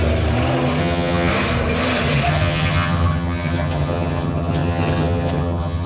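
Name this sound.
race car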